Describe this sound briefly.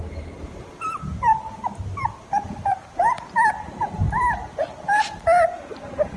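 Very young puppies, eyes barely open, whimpering.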